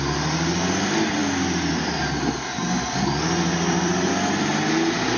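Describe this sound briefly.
UAZ-469 engine revving up and falling back several times as it strains to pull the truck out of deep mud.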